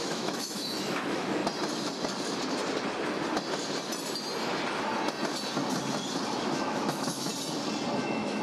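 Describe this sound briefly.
Freight train of covered hoppers and tank cars rolling past, steady wheel-on-rail noise with occasional clicks and knocks from wheels over rail joints.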